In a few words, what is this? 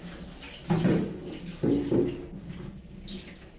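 sink water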